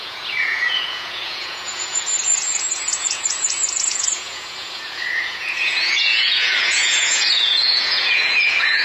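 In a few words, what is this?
songbird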